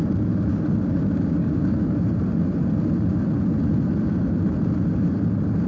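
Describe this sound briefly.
Jet airliner's engines and rolling noise heard inside the cabin over the wing.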